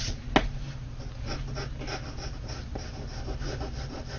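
A hand sweeps across a sheet of paper at the start, then a graphite pencil sketches on it in a run of short, light scratching strokes.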